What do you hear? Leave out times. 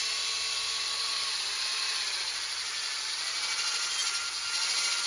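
Cordless drill spinning a cedar arrow shaft while 100-grit garnet sandpaper rubs along it with light pressure: a steady motor whine under the continuous hiss of sanding, smoothing the shaft round.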